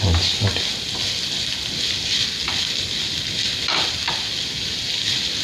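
Sliced shallots and ginger sizzling in hot oil in a pan as they are stirred with a spatula, which taps and scrapes the pan a few times. The sharpest taps come right at the start and about three and a half seconds in.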